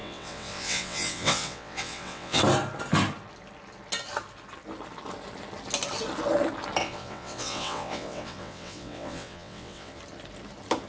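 Steel plate lid clanking as it is lifted off a metal kadai, with a loud clank about two and a half seconds in, then a steel spatula scraping and stirring through the thick, wet rice in the pan, with a few sharp clinks against the metal.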